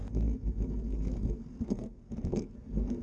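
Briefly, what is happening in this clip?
Steady rumble and tyre noise of a bicycle rolling over pavement, picked up through the handlebar-mounted camera.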